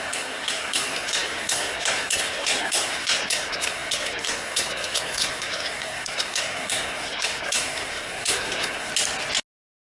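Sharp metallic clicks of hand tools working on the truck's engine, coming irregularly at about three a second over a faint background.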